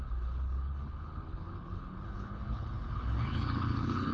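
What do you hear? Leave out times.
Sport motorcycle engine running while riding through traffic, with a steady rush of wind and road noise.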